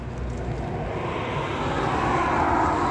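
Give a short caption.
A passing road vehicle on the street.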